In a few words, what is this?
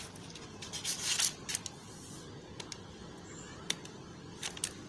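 cat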